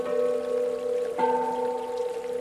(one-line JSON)
{"title": "Utena, Lithuania - zen meditation bell", "date": "2016-05-13 08:00:00", "description": "zen meditation bell", "latitude": "55.51", "longitude": "25.63", "altitude": "118", "timezone": "Europe/Vilnius"}